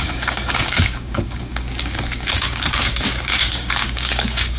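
Baseball cards being handled and turned over in the hands: light taps, clicks and rustles of card stock, busiest a little past halfway.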